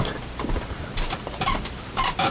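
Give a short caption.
Cardboard trading cards being handled: soft clicks, taps and slides as cards are dealt onto a pile on the table.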